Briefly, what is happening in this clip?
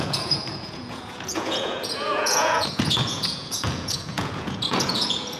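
Basketball game in a gymnasium: a ball dribbling on the hardwood floor with sharp repeated bounces, mixed with players' scattered shouts and calls in the echoing hall.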